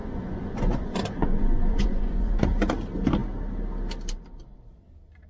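Car engine running, heard from inside the cabin, with a run of sharp clicks and knocks; the low running sound stops about four and a half seconds in, as when the engine is switched off after parking.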